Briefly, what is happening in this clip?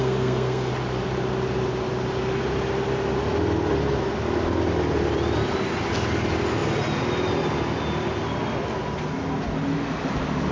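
Sports-car engines running in city street traffic, their pitch shifting in steps.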